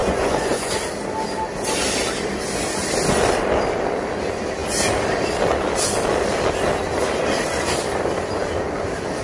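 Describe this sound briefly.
Freight train cars, mostly covered hoppers, rolling through a curve: a steady rumble of steel wheels on rail.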